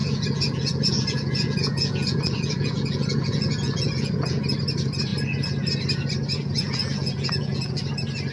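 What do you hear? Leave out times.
A roosting colony of egrets calling all at once: a dense, unbroken chatter of short, high calls from many birds, over a steady low hum.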